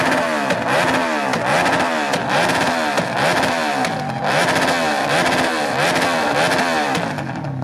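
Sport motorcycle engine revved hard over and over, the pitch climbing and dropping about twice half a second in quick throttle blips, until the revving stops near the end.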